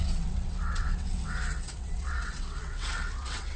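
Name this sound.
bird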